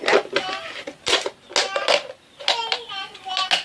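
Thin clear plastic food container and lid being handled and pried open, giving several sharp plastic clicks and snaps.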